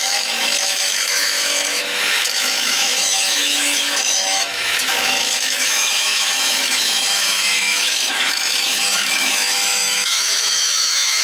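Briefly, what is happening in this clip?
Makita angle grinder grinding the plasma-cut edges of a steel truck bed, taking off rust: a steady high whine over the rasp of the wheel on metal.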